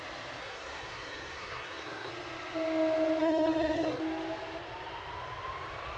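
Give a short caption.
Gulfstream G600 business jet's twin Pratt & Whitney PW815GA turbofans spooling up to takeoff thrust.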